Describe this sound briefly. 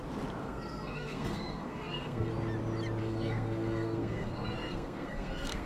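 Birds calling over a steady rushing background, many short chirps coming one after another.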